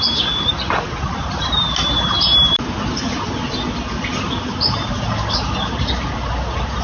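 White-rumped shama (murai batu) giving long, thin, high whistles, one ending about half a second in and another about a second long starting one and a half seconds in, with a few short high chirps. A few sharp clicks are also heard.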